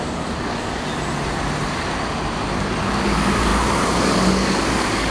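Scania K94IB Irizar coach driving past, its engine note climbing as it pulls through the gears of its ZF automatic gearbox, loudest about three and a half seconds in as it passes, over the steady noise of street traffic.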